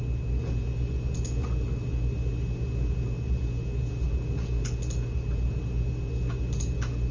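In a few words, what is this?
hum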